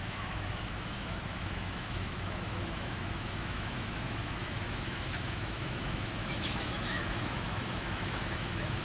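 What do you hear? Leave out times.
Forest ambience: a steady high insect drone.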